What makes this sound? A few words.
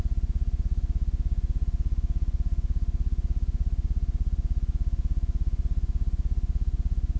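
electrical hum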